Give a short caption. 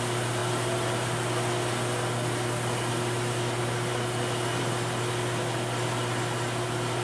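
Wood-Mizer LT50 band sawmill running: a steady low hum under a constant rush of machine noise.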